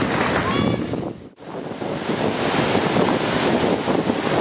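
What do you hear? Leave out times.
Breaking sea surf crashing and splashing, loud and rushing.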